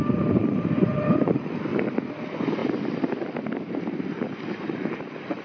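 Wind buffeting the microphone, with a faint steady tone lasting about a second and a half near the start.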